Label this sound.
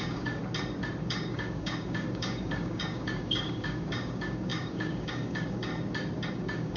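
ticking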